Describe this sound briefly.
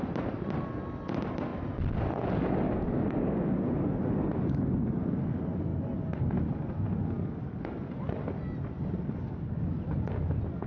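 Fireworks display: a continuous run of sharp bangs and crackles at irregular intervals over a dense low rumble of many bursts.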